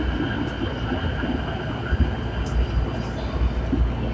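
Inside a JR East E233-1000 series electric train's motor car: low rumble of the wheels on the rails with small uneven bumps and a steady, level electrical whine, as the train comes into a station to stop.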